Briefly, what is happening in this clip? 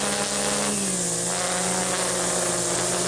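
Gas string trimmer (weedeater) engine running steadily at high speed while edging grass along a concrete sidewalk.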